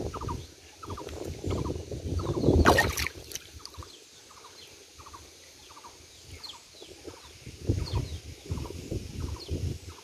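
Irregular splashing and sloshing in shallow muddy floodwater, with one louder splash about two and a half seconds in. Behind it a short call repeats steadily, about twice a second.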